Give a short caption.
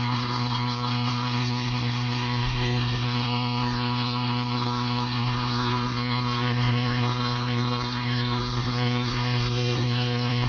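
Steady mechanical hum of a car heard from inside the cabin.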